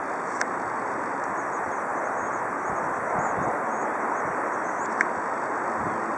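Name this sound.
jet engine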